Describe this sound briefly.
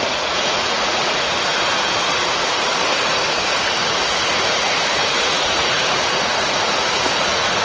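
Steady rushing of a waterfall pouring into a rocky stream.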